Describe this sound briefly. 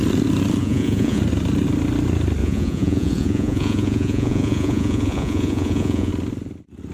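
Dirt bike engines running as the bikes ride along a grassy trail.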